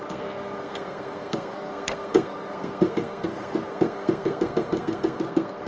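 A run of short, light taps: a few scattered ones, then from about three seconds in a quick, even series of about four a second.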